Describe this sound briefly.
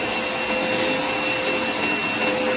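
Hoover SmartWash upright carpet cleaner running, its motor a steady whine over the rush of suction as it wet-extracts spilled juice from a rug.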